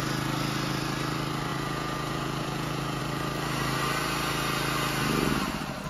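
Westinghouse WH2200iXLT inverter generator's 79cc engine running steadily while powering a hair dryer, then about five and a half seconds in it rises briefly and cuts out: the generator shutting down under load.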